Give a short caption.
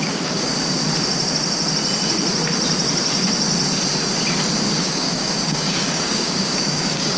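Rainforest insect chorus.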